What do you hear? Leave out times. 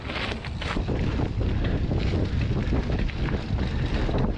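Wind buffeting an action camera's microphone as a mountain bike descends a dirt trail, with the tyres rolling over dirt and leaves. Frequent short knocks and rattles come from the bike over bumps.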